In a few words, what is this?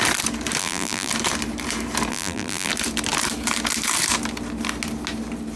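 plastic bag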